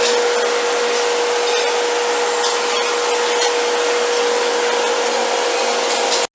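Steady hum and hiss of running machinery with a steady whine in it; it cuts off suddenly near the end.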